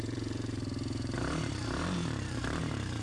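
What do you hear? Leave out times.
2023 Can-Am Renegade 110 XXC's fuel-injected 110 cc single-cylinder engine idling.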